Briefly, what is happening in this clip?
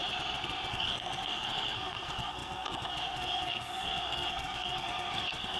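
Roomba robot vacuum running, heard from on top of the machine: a steady motor whine with a higher hiss from the vacuum and brushes. A few sharp clicks or knocks come through.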